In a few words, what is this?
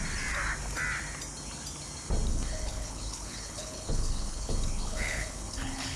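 animal calls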